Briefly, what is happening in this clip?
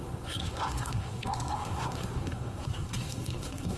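Liquid pouring and dripping, with scattered light clicks and knocks.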